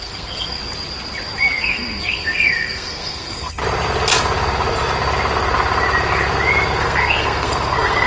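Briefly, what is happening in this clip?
Machete blade chopping into bamboo stems.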